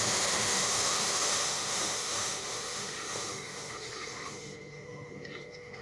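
Milk poured into a hot kadai, hissing sharply the moment it hits the heated pan and fading away over about five seconds as the pour goes on.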